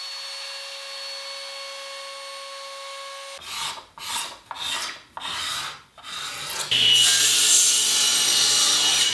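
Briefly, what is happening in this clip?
Laminate trimmer with a mortising bit running at a steady high whine as it flushes walnut and mahogany strips down to the maple surface, in several short stretches.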